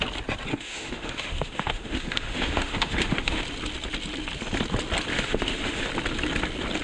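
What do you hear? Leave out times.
Mountain bike riding down a rough, rocky trail: tyres grinding over rock and dirt and the bike rattling with constant small knocks, under heavy wind rumble on the camera microphone.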